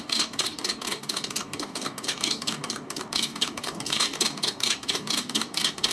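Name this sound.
relays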